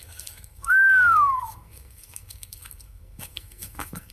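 A single whistled note about a second in, lasting about a second, rising briefly and then sliding down in pitch. Faint scattered clicks and rustles sound around it.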